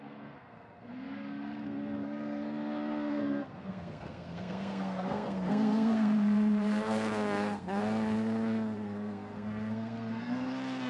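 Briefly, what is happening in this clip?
Rally car engine at full throttle on a gravel special stage, held at high revs with several drops in pitch as it changes gear or lifts off.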